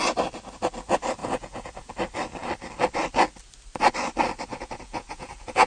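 Pencil sketching on paper: rapid scratchy strokes in two runs, with a brief pause near the middle.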